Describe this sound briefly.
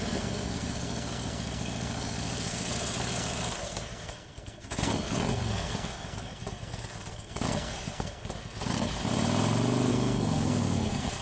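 Motorcycle engine running under way, its pitch rising and falling several times as it speeds up and eases off.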